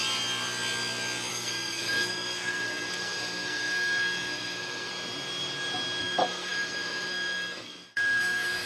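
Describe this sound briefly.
SawStop table saw running with its blade tilted, cutting a 20-degree bevel along a thick wooden board.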